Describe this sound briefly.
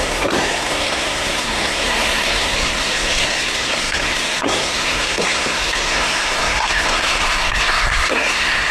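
Pork spare ribs in satay sauce sizzling in a hot pan while a spatula stirs them.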